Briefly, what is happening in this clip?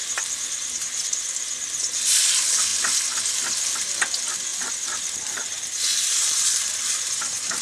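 Arum flower pakoras deep-frying in hot oil in a kadai.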